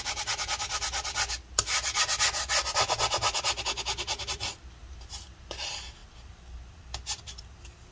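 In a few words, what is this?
scraping residue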